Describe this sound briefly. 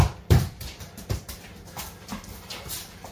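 A football is kicked hard against a garage wall and trapped on the rebound, over and over: sharp thuds of boot on ball and ball on wall, often in quick pairs, with shoes scuffing on the concrete floor.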